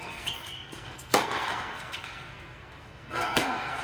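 Tennis ball hits and bounces echoing around an indoor tennis hall: a sharp crack just over a second in is the loudest, with a cluster of hits near the end.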